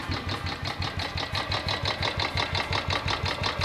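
Royal Enfield Classic 350's single-cylinder Twinspark engine idling with a steady, even beat while it warms up before an oil change.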